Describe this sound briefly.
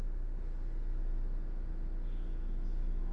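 Sotetsu 8000 series electric train running, heard from inside the car: a steady low rumble of wheels on rail with a constant hum.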